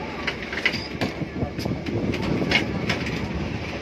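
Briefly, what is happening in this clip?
Vintage electric street tram rolling along its rails, heard from inside the driver's cab: a steady rumble and rattle, with irregular clicks and knocks from the wheels on the track.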